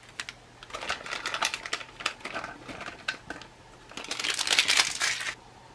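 Plastic snack pouch crinkling as dried cranberries are shaken out of it onto a stainless steel tray, with a denser burst of rustling from about three and a half to five seconds in.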